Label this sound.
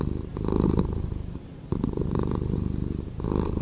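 cat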